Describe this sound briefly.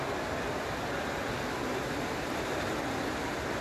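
Steady rush of water pouring out of a water slide's exit into a shallow splash pool.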